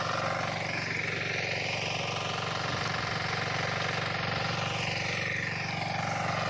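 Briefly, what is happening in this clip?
Varsha 9 hp single-cylinder diesel power weeder running steadily under load, its rotary tines churning dry, stony soil as it forms a bund.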